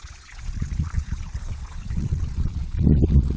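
Soap-solution cooling liquid trickling from a pipe along a greenhouse panel's backbone and running off the plastic film as a continuous splashy trickle, louder near the end.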